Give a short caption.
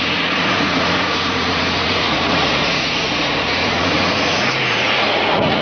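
Modified pulling tractor's DAF diesel engine revving up as it launches and runs under full load pulling the sled.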